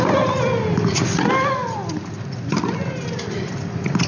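A tennis rally on a hard court: the ball is struck by rackets and bounces several times, a sharp pop every second or so, with a short falling grunt from a player on some of the shots.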